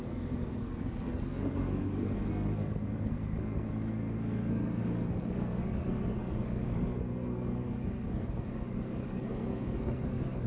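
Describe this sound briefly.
Honda VFR800X Crossrunner's V4 engine under way on a winding road, its pitch rising and falling several times as engine speed changes.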